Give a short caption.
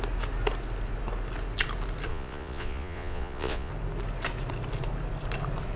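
Close-miked mouth sounds of chewing rice and curry, with many short wet clicks and smacks, while fingers mix rice on a steel plate.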